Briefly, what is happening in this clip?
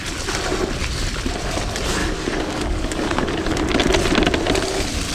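Bafang BBS01 mid-drive e-bike motor whining, its pitch slowly rising and falling as the bike rides on, over the noise of tyres on the trail.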